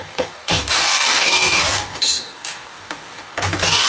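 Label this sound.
cordless drill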